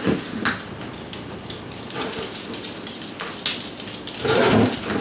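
Knife slitting the packing tape on a cardboard shipping box: scattered scratches and crackles, with two louder scrapes near the end.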